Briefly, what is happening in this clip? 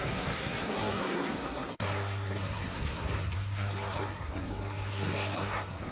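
Small waves washing on a sandy shore, with wind buffeting the microphone.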